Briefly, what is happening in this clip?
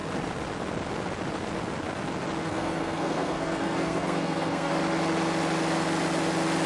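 Powered parachute's engine and propeller running steadily in flight.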